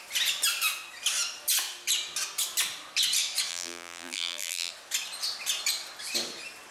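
Young rosy-faced lovebirds squawking in a rapid string of short, high calls, about three a second: the begging calls of chicks being hand-fed formula from a syringe.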